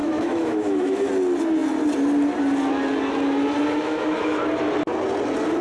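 Moto2 racing motorcycles' Honda 600 cc inline-four engines running at high revs, their pitch rising and falling as the riders shift and brake, with more than one bike heard at once. A brief break in the sound about four and a half seconds in.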